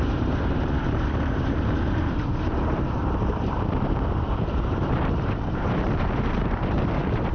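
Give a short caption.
Wind rushing over the microphone over a steady low rumble, as of riding along a road, with a faint hum that drifts slightly in pitch.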